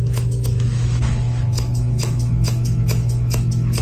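Dog-grooming shears snipping a Bichon puppy's facial hair: a steady run of crisp snips, about two to three a second, over a steady low hum.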